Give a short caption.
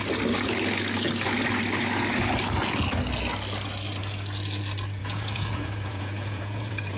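Siemens front-loading washing machine filling: water rushing in through the detergent drawer into the drum over a steady hum.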